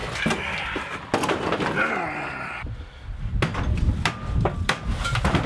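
Wooden panelling and cabinetry in a camper interior being pried and torn loose: repeated knocks, bangs and cracks of wood, with scraping and dragging underneath.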